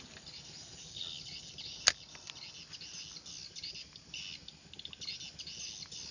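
Rhythmic high-pitched chirping of riverside wildlife in short repeating pulses, with one sharp click about one and a half seconds in.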